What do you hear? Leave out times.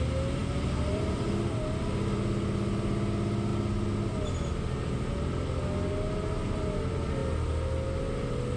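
Cummins ISL diesel engine and Allison B400R automatic transmission of a 2008 New Flyer D40LFR transit bus accelerating up to highway speed, heard inside the bus over a steady low rumble. The pitch climbs and drops back at each upshift, several times, with the gaps between shifts lengthening as speed builds.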